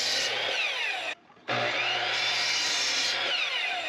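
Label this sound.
miter saw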